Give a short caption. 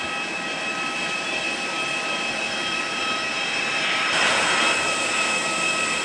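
Bombardier Challenger 850's GE CF34 turbofans running at taxi power, a steady jet whine.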